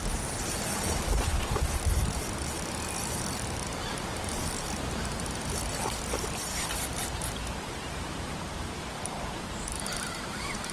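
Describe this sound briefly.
Fishing reel being wound in with a steady clicking whirr as an eel is played on a bent rod.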